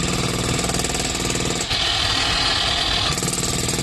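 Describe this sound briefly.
Bosch GSH 11 E electric demolition hammer running, its chisel pounding steadily into concrete rubble.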